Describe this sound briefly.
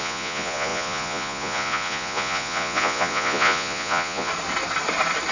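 Steam traction engine under steam, hissing steadily, with a few short sharp clicks and knocks.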